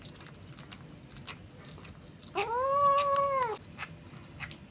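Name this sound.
cat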